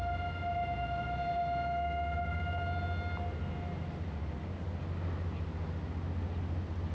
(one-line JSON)
{"title": "小琉球遊客中心, Liuqiu Township - A distant ship whistle", "date": "2014-11-01 10:06:00", "description": "Birds singing, A distant ship whistle", "latitude": "22.35", "longitude": "120.38", "altitude": "9", "timezone": "Asia/Taipei"}